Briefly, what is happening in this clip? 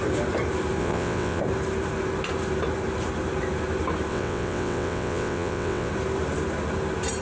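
Steady machine hum with scattered metallic clinks and knocks as a metal moulding flask and tools are handled on a sand-mould board.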